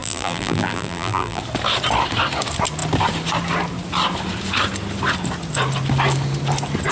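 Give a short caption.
Dogs play-wrestling: a steady run of quick scuffs and sharp clicks from paws on the ground and snapping jaws.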